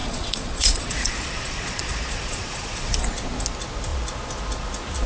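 A single sharp click about half a second in, with a smaller click just before it and a few faint ticks later, over quiet room tone.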